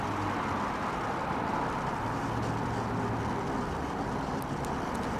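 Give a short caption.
Steady road-traffic noise: a constant hum with low engine tones swelling and fading, and no single clear event.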